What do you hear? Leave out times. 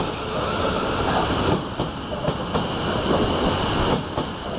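A Class 444 Desiro electric multiple unit passing beneath a footbridge, its wheels clicking irregularly over the rail joints over a steady running noise.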